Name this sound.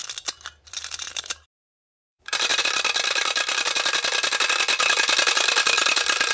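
rattle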